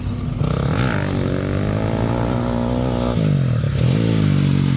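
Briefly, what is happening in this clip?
2022 KTM 350 SX-F's four-stroke single-cylinder motocross engine being ridden hard, its revs rising and falling again and again.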